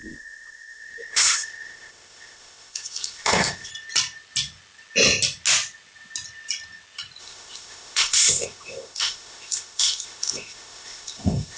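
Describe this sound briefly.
Plastic K'nex rods and connectors snapping into place under hand pressure.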